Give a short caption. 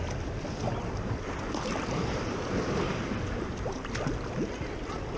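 Sea kayak paddle strokes splashing in the water, with waves lapping at the hull and wind on the microphone.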